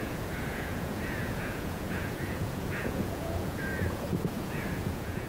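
Crows cawing faintly, a loose series of short calls repeating about once or twice a second, with two soft knocks about two-thirds of the way through.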